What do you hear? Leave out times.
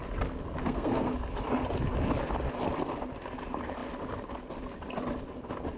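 Mountain bike riding down a steep, rocky trail: tyres rolling over rock and roots with many knocks and rattles from the bike, under steady wind rumble on the microphone.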